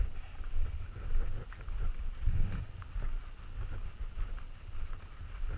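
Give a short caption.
Footsteps crunching on a packed snow trail at a walking pace, with uneven low rumbling on the microphone.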